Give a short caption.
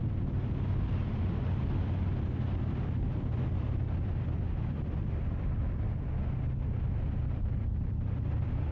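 Motorcycle engine running steadily at road speed under heavy wind noise on the microphone.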